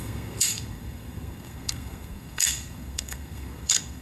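A few brief clicks and rustles from handling a smartwatch's clip-on charging connector and its cable, with the connector seated on the back of the watch.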